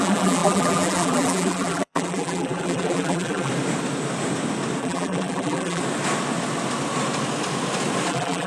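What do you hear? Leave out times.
Heavy dump trucks driving past, with loud engine and tyre noise.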